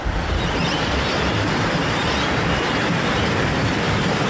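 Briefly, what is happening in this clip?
Ocean surf rushing, with wind buffeting the microphone.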